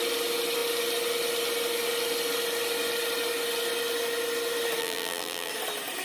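Electric stand mixer beating cake batter in its stainless steel bowl, its motor running with a steady whine. About four and a half seconds in it is switched off, and the whine falls in pitch as the motor winds down.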